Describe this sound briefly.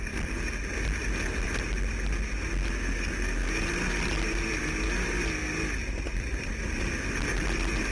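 Wingless dirt-track sprint car's V8 engine heard from on board, its pitch rising and falling as it throttles up and lifts around the oval, over a constant low rumble of wind and track noise.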